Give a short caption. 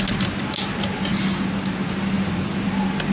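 LEGO Technic beams and pins clicking as they are fitted together by hand.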